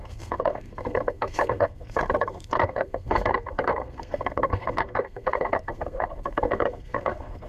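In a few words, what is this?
footsteps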